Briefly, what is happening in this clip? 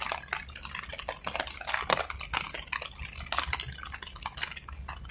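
Irregular patter and splashing of water, dense crackling drops, over a steady low rumble of wind on the microphone.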